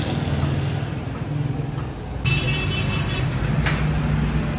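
Street traffic: a motor vehicle's engine running close by with a steady low hum. A higher-pitched tone cuts in about halfway through and lasts over a second.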